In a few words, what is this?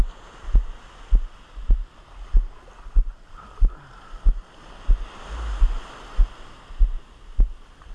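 footsteps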